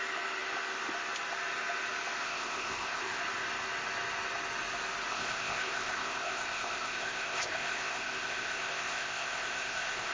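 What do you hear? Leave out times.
Steady whir of a heater fan blowing inside a car's cabin, over the engine and road noise of a car driving slowly.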